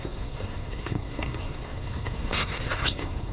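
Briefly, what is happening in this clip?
Bengal cat lapping water from a trickling kitchen tap: faint scattered licks and drips.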